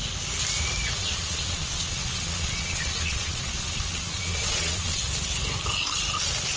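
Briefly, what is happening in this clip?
Outdoor ambience.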